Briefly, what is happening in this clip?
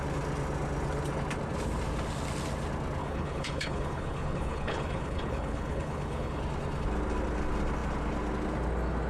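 Fishing boat's engine running steadily.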